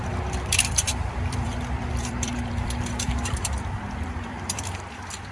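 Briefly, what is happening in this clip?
Scattered metallic clinks and rattles of a steel body-grip beaver trap and its springs and chain being handled, over a low steady background rumble.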